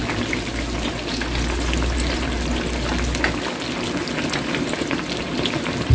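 Battered eggplant slices (beguni) deep-frying in hot oil: a steady sizzle with many fine crackles as the pieces puff up.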